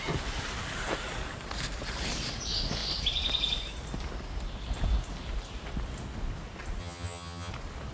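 Footsteps on a wet forest path with birds calling: a short trilled call about three seconds in and a brief high chirp later on.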